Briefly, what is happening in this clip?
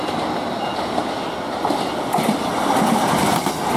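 Hankyu electric commuter trains running close past on elevated track, a steady loud rolling noise with wheels clattering over rail joints.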